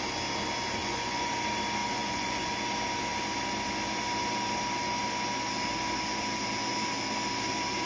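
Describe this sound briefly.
Ninja Professional 1000-watt countertop blender switched on and running steadily, grinding a full jar of roasted peanuts into peanut butter. It starts abruptly, a loud rushing motor noise with a steady high whine over it.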